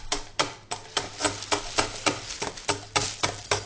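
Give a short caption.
Hard-candy cutting machine chopping rods of pulled candy into small pieces.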